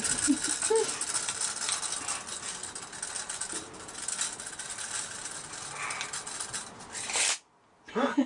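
Steel tape measure's blade being pulled out and sliding back into its case, a dense rattling and clicking, with a baby's brief babble about half a second in; it cuts off suddenly near the end.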